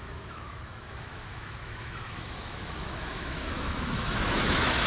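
A motor vehicle approaching and passing close by on the road, its engine and tyre noise growing steadily louder to a peak near the end.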